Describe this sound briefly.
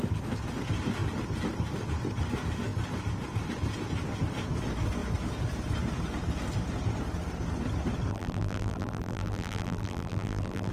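Stone jaw crusher running under load, its jaws crushing slabs and lumps of rock: a steady, heavy grinding noise that pulses quickly and evenly with the crushing strokes, mixed with the cracking of breaking stone.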